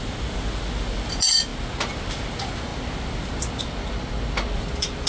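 A spoon clinks once against a bowl, sharp and ringing, about one and a half seconds in. A few light ticks and taps of utensils and a spice jar follow.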